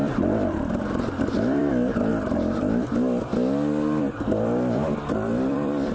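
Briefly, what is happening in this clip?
Husqvarna TE 250 two-stroke dirt bike engine under load, its pitch rising and falling over and over as the throttle is opened and closed.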